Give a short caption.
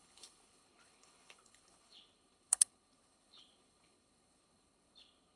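A few sharp clicks.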